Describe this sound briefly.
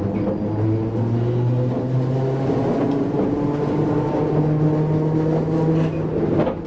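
Electric tram running along the street, its motor whine climbing in pitch as it gathers speed.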